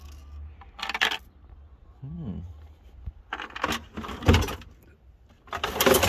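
Old plastic car light units and loose parts clattering and rattling as they are handled and rummaged through in a pile, in several short bursts, the loudest near the end.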